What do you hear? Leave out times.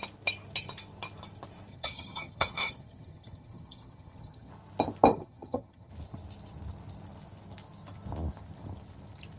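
Beaten egg mixture sizzling in hot oil in a small nonstick frying pan.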